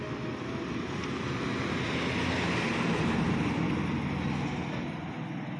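Highway traffic noise: vehicle engine and tyre noise that swells to a peak about halfway through and then fades.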